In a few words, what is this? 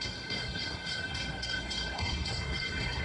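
train bell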